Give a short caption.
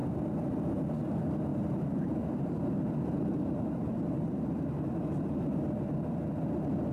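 Steady cabin noise of a Boeing 737-800 in cruise, the mix of its CFM56-7B turbofans and the airflow over the fuselage heard from inside the cabin. It runs as an even low rush with a faint steady hum through it.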